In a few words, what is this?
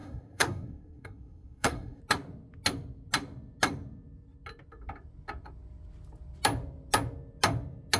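hammer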